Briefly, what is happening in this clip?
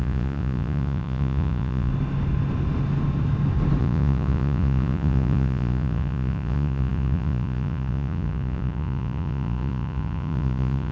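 Kawasaki Z900's inline-four engine running at a steady cruise under heavy wind rush.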